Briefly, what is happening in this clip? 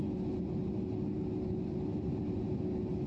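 Steady cabin noise inside a Boeing 767-400ER in flight: the hum of its twin jet engines and the rush of air along the fuselage, a low even roar with one held tone in it.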